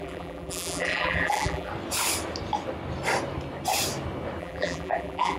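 Golden retrievers, an adult and a puppy, snuffling and huffing at close range as the puppy paws and mouths the adult's face in play. About nine short, sharp breaths through the nose come at irregular intervals, with a brief pitched whine or grunt about a second in.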